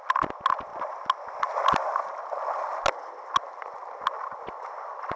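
Whitewater river rapids rushing steadily, with a dozen or so sharp knocks and taps close by, the loudest about one and a half and two and a half seconds in.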